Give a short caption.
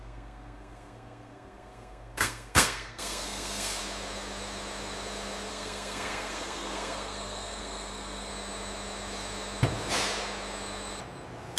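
Steady hum of processing-room machinery, broken now and then by sharp knocks and clicks of cheese and steel equipment being handled on stainless steel.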